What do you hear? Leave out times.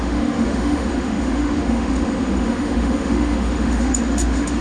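Light jingling and clicking in short clusters, as a cat in a wire shelter cage plays with a string wand toy and is petted, over a steady low hum.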